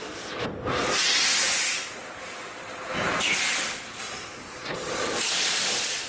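Automatic conveyor cup sealing machine running, with three long hisses about two seconds apart over a steadier mechanical noise.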